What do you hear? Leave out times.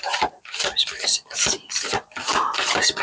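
A deck of tarot cards shuffled by hand.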